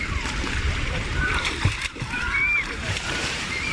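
Splashing of children playing in shallow seawater, with high children's voices calling out throughout.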